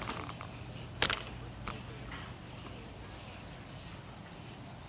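Warehouse-store background: a steady low hum and distant voices, with a sharp knock about a second in and a lighter one shortly after.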